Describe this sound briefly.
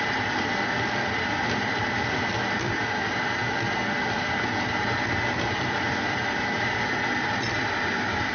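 Electric hand mixer running steadily, its twin beaters whisking egg yolks in a glass bowl while oil is added little by little, giving a steady high motor whine with occasional sharp clicks.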